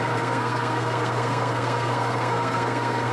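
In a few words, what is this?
lathe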